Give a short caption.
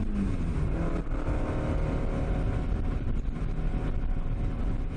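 Toyota AE86's 5-valve 4A-G four-cylinder engine, heard from inside the cabin, revving up under acceleration. The revs climb, drop at a gear change and climb again.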